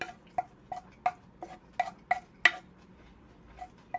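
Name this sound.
spoon and bowl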